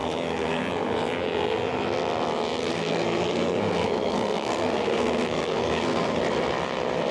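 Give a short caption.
A pack of single-cylinder four-stroke flat-track racing motorcycles (450cc Pro Singles) racing around the oval. Several engines rise and fall in pitch again and again as the riders back off into the turns and get back on the throttle down the straights.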